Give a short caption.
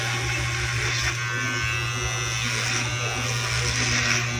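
Electric hair clippers buzzing steadily while cutting hair, the sound turning brighter and hissier a few times as the blades are pushed through the hair.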